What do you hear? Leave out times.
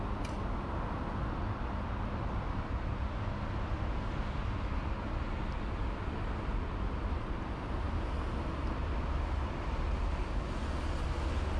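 Steady low rumble of city road traffic.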